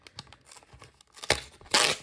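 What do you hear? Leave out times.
A trading card pack's plastic wrapper being torn open and crinkled.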